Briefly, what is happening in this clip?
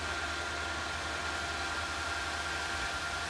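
Small induction heater running steadily as it heats a graphite crucible of bronze: an even whirring hiss with a steady high whine and a low hum underneath.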